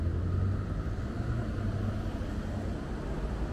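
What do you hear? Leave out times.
Road traffic on a busy city avenue.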